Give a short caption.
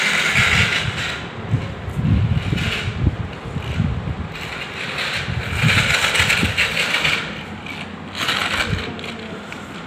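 Plastic toy car's wheels and gear mechanism whirring and rattling as it is pushed along a tiled floor, in several stretches.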